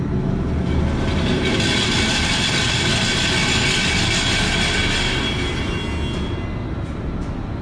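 KONE traction elevator car travelling up its glass hoistway: a steady low hum, with a rushing hiss that swells about two seconds in and fades out around six seconds as the car arrives.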